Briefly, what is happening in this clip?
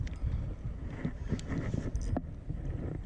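Wind buffeting the microphone as an uneven low rumble.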